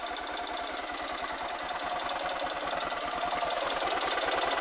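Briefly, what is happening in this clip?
Yamaha SZR 660's single-cylinder four-stroke engine idling steadily, with an even run of firing pulses, after being started without choke.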